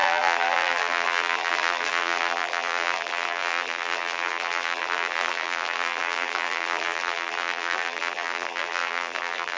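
A large concert audience applauding, a dense, steady clapping that eases off slightly near the end.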